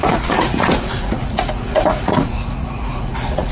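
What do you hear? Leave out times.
Metal tins of dried red ginseng root being handled.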